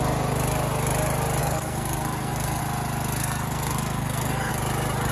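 Ranch King Pro riding lawn mower running steadily as it mows into tall grass and weeds, its engine level dipping slightly about two seconds in.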